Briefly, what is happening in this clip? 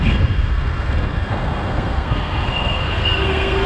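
City road traffic heard from a moving car: a steady rumble of engines and tyres, with several short car horn toots along the way.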